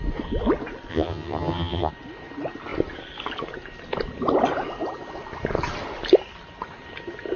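Footsteps wading through shallow pond water over soft mud: irregular squelches, sloshes and small splashes, with a few heavier thuds.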